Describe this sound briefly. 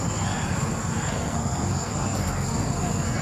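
Steady high-pitched insect chorus, a continuous drone of many insects calling at once.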